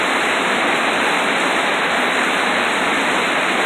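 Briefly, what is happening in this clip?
River rapids rushing steadily and loudly, whitewater churning through a shallow run right in front of the microphone.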